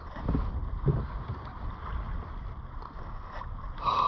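Sea water lapping against a fishing kayak's hull, with wind on the microphone and a few light knocks. A brief louder burst with a faint whine comes near the end.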